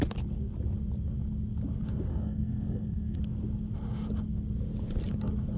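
Steady low hum of a bow-mounted electric trolling motor running, with a few light clicks near the start and around the middle.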